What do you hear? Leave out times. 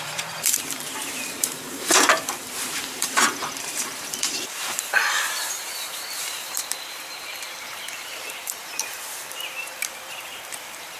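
A wood fire crackling with irregular sharp pops in a small metal fire pit, a few of the pops loud, while birds call faintly.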